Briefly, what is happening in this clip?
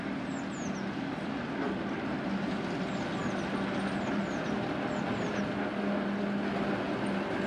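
Class 08 diesel shunter's English Electric six-cylinder diesel engine running as the locomotive moves along the line.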